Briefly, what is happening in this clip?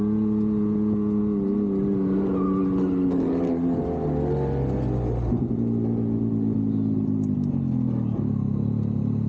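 Can-Am Maverick X3's turbocharged three-cylinder engine at full effort on an autocross run, its note rising and falling, with sharp drops in revs a few times.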